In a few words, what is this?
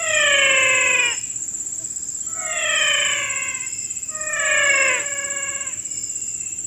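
wild animal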